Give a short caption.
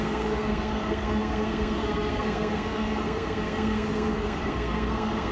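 Long Island Rail Road electric train pulling in along an underground station platform.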